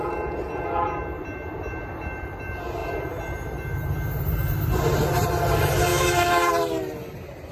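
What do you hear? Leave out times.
Level-crossing bell ringing steadily as a VIA Rail passenger train approaches.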